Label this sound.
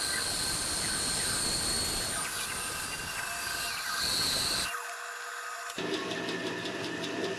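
band saw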